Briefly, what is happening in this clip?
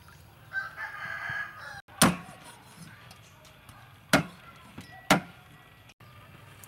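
A heavy cleaver chopping through a raw whole chicken into a wooden chopping block.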